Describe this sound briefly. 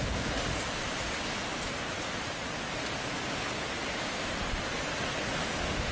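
Wind.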